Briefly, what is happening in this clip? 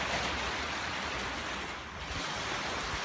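Rough sea surf breaking on a rocky shore.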